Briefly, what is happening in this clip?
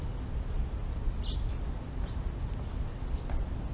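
Small songbirds giving short, high chirps scattered throughout.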